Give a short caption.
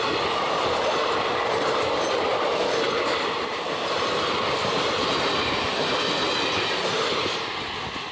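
Express-train passenger coaches passing close at speed: the steady noise of wheels running on the rails, with a light repeated clatter.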